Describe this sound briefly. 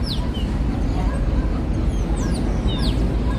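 Small birds chirping in short, high, downward-sweeping calls over a steady low rumble.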